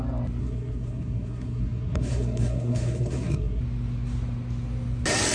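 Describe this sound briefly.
Cordless drill work on a car's trunk lid: a steady low motor whir.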